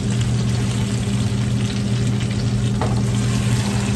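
Corvina steaks sizzling steadily in hot oil in a frying pan while being turned over with spatulas; a spatula clicks against the pan about three seconds in.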